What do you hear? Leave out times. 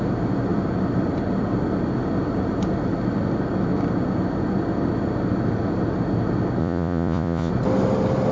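Steady mechanical hum with a faint high whine.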